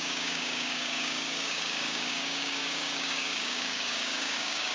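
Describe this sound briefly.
Stock garden tractor's engine running hard at a steady speed under full load while pulling a weight-transfer sled across a dirt track.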